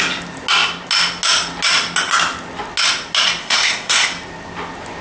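Metal teaspoon tapping against a small glass dish, about a dozen sharp clinks at roughly three a second, knocking chopped parsley leaves off into the pot. The clinks stop a little after three and a half seconds in.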